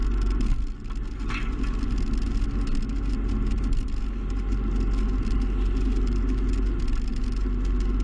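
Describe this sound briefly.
Sport motorcycle engine running at speed, with heavy wind buffeting on the bike-mounted microphone.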